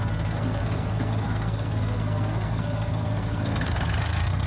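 Diesel engines of an Eicher tractor and a JCB backhoe loader idling with a steady low drone. About four seconds in the sound grows louder and coarser, with a deeper engine note.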